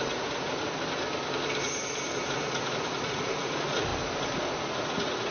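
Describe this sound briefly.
FEMCO HL-35 slant-bed CNC lathe running, its spindle turning a nylon part that a turret tool cuts dry, without coolant.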